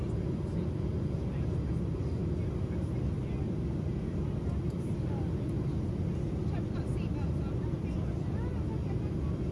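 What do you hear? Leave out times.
Steady low roar inside the cabin of a Boeing 787-8 in flight: airflow over the fuselage and the hum of its two GEnx-1B turbofan engines, even and unchanging.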